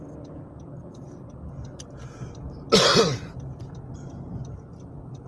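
A man clears his throat once with a short, loud cough about two and a half seconds in, heard inside a moving car over the steady hum of engine and road. Faint ticking runs underneath.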